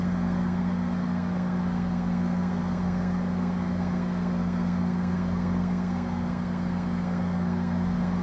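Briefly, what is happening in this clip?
GO Transit diesel locomotive standing at idle, a loud steady hum at one unchanging pitch over an even rumble.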